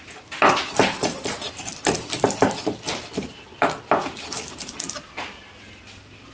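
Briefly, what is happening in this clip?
Kitchen knife chopping and mincing raw chicken on a thick round wooden chopping board: quick, uneven runs of knife knocks on the wood.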